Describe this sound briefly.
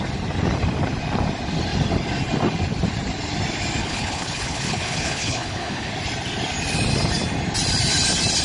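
BNSF manifest freight train's cars rolling past, with a steady rumble and clatter of steel wheels on the rails that slowly eases.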